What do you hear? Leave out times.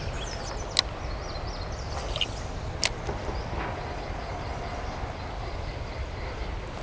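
Steady low outdoor rumble.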